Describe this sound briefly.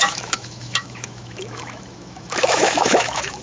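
Water splashing and sloshing at the pond's surface in several short bursts.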